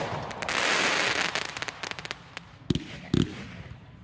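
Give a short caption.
Fireworks display: aerial shells bursting one after another, sharp bangs with stretches of crackling and hiss between them, going on without a break.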